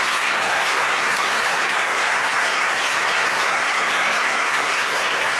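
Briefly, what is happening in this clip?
Audience applauding.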